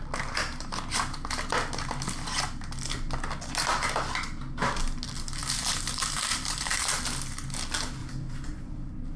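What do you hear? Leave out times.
Trading-card pack wrappers being torn open and crinkled by hand, with cards handled. After a quiet stretch of low room hum.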